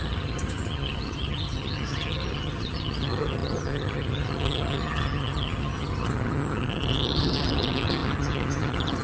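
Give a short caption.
Small wild songbirds chirping and calling, many short high notes with a few quick rising calls, over faint outdoor background noise.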